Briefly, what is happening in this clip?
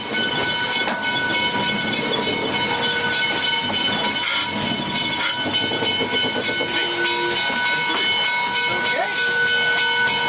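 Steam hissing steadily in the cab of a steam locomotive, ex-Pennsylvania Railroad 643, as it rolls, with a steady high-pitched whine over the hiss.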